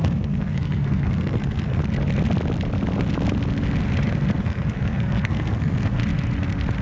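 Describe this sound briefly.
Heavy wind buffeting the microphone throughout.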